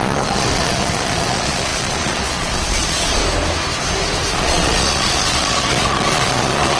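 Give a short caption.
Union Pacific coal train's hopper cars rolling past on a curve: a steady rumble and rattle of wheels on rail.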